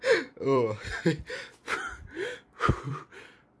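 A man gasping for breath with short, strained voiced sounds between the breaths. There are about a dozen bursts in four seconds, with no words.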